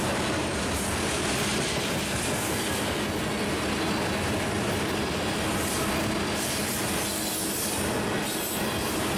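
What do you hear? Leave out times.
CSX freight train's cars rolling past at close range: a loud, steady rumble and rattle of steel wheels on the rails.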